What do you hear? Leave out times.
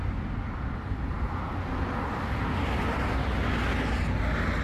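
Road traffic on a busy street.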